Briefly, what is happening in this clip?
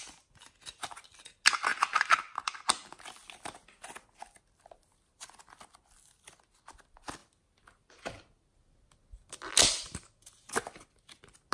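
Hands handling small clear plastic cups and lids and pulling apart foam clay: sharp plastic clicks and taps.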